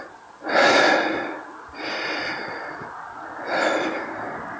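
A man breathing hard as he recovers from a 30-second bout of mountain climbers: several deep breaths, the loudest about a second in.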